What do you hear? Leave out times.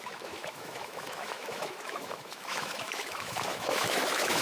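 Water splashing and swirling in a shallow river as a hooked salmon thrashes at the surface near a wading angler.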